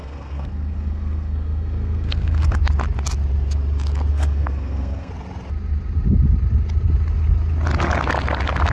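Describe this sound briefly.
A car rolling slowly over things on asphalt, its engine running low underneath.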